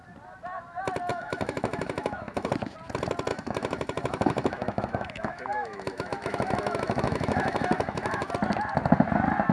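Rapid fire from several paintball markers: a dense run of sharp pops, many per second, starting about a second in and keeping on.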